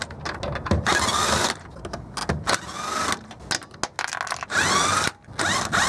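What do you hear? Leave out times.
A handheld power tool with a socket spinning loosened wheel nuts off a car's alloy wheel, in about five short bursts with a motor whine that rises and falls.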